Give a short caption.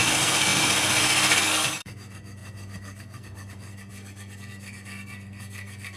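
Small cordless grinder with a fiber disc running steadily against the aluminum sump cover of a Briggs & Stratton Quantum engine, scrubbing off old gasket material.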